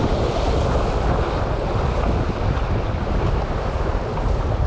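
Sea waves washing and breaking against breakwater rocks, with heavy wind rumbling on the microphone.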